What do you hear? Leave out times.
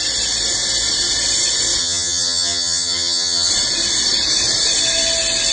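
Gas torch flame hissing steadily as it heats the copper header of a heat exchanger for soldering.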